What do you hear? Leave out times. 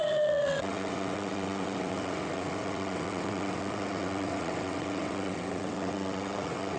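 Fire engine siren wailing.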